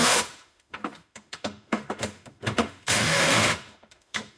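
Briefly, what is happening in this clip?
Makita 18V cordless impact driver running in two short bursts.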